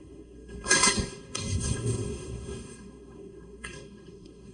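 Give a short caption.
Metal fork set down on a plate.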